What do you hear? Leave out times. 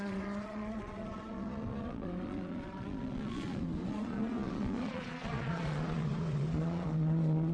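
Race car engines running at high revs past the trackside, pitch climbing and falling with gear changes and as the cars pass.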